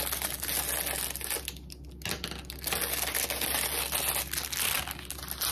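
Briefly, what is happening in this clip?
Thin plastic packaging of a diamond painting tool kit crinkling and rustling as small bags are handled and pulled open.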